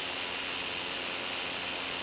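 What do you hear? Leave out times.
Electric motor and propeller of a GWS Beaver radio-controlled model plane in flight, heard from a camera on board: a loud, steady high-pitched whine over a dense rush of air noise, with no change in speed.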